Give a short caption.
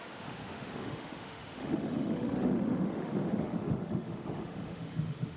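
Thunder rumbling.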